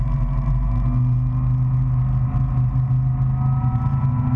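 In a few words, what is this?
motorboat engine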